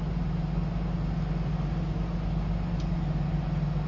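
Diesel engine of a Sunward rotary bored-piling rig running steadily with an even, low hum, and one faint click about three seconds in.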